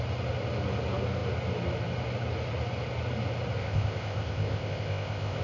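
Steady low hum of room tone, with no speech.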